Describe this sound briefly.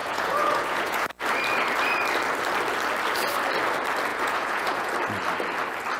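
Audience applause.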